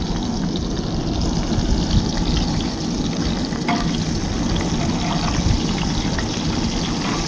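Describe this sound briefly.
Pieces of yellow bullhead catfish frying in a pan of hot oil: a steady sizzle and bubbling.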